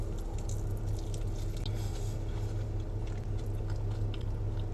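A person chewing a mouthful of chilaquiles, takeout tortilla chips that have gone a little soggy under egg, cheese and salsa, with small irregular wet crunches. A steady low hum of the car cabin runs underneath.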